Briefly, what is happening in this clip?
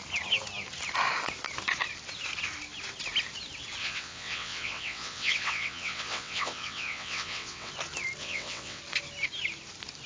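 Flock of young Giriraja chicks peeping continuously with many short, high, falling calls.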